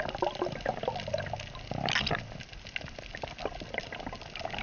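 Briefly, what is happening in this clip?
Underwater sound as a spearfisher swims over a reef.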